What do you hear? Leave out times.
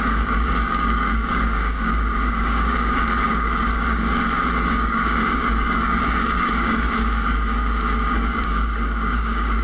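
Robinson R22 helicopter's piston engine and rotor running steadily, heard close up from a camera mounted outside the fuselage, with a heavy low rumble.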